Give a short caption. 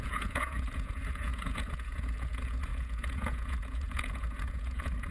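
Mountain bike riding fast down a rough trail, heard from a camera mounted on the bike: steady wind noise and tyre rumble with frequent knocks and rattles from the bike over bumps.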